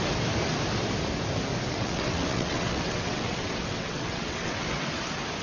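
Steady, even rushing noise like heavy rain or falling water, from the storm soundscape played over the venue's sound system, easing slightly toward the end.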